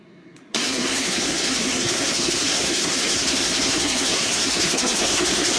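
Loud, dense rapid crackling and popping that starts abruptly about a second in and runs on steadily.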